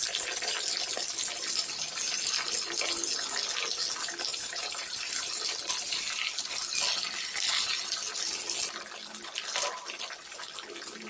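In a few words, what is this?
frying oil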